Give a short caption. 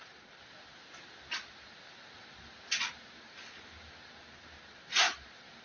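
Shovel scraping into a pile of soil and tipping it into a wheelbarrow.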